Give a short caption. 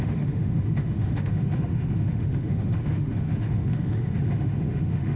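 Steady cabin noise inside a Boeing 777-200 in the climb after takeoff: a deep, even rumble of the jet engines and rushing air, heard from a window seat by the wing.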